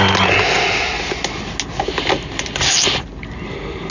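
Handling noise from a bag of coffee beans: rustling, scraping and small clicks, with a short sniff about two and a half seconds in and a soft knock near the end.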